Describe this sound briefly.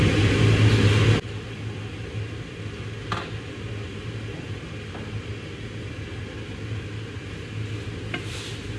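Kitchen extractor fan running with a steady hum.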